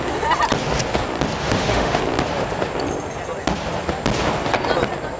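Aerial firework shells bursting overhead: about eight sharp booms at irregular intervals over a continuous rumble of further bursts.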